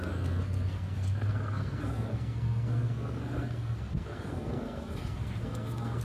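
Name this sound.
dog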